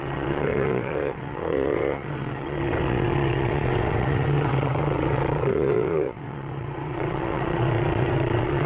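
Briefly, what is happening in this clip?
Two small Honda street motorcycles running together at riding speed, engine note rising and falling several times as the throttle opens and closes.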